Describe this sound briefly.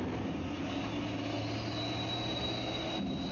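Heavy truck's diesel engine running loud and low.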